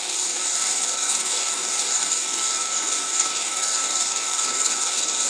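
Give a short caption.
iRobot Roomba 581 robot vacuum running: its vacuum motor and brushes make a steady whir with a high whine.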